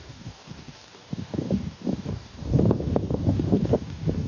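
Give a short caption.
Wind buffeting the microphone.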